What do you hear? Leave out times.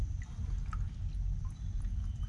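Wet mud squelching and sloshing as a hand and a metal crab hook are worked down into a crab burrow in mangrove mud.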